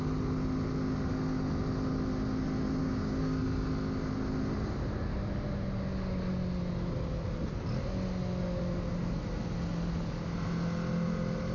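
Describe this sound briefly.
Kawasaki Z650's parallel-twin engine running at a steady cruise under wind rush.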